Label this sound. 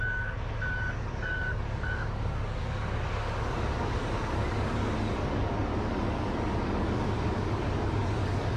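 wheel loader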